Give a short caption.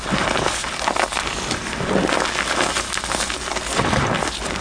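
Hands squeezing and crumbling pink crushed gym chalk, a run of soft, irregular crunches and crackles as powder and small chunks break and shift between the fingers.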